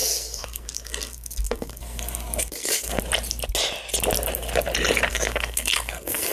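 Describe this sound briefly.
Close-miked chewing and slurping of cream pasta noodles.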